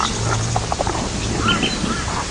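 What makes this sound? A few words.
animal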